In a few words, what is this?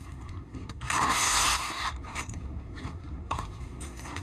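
bandsaw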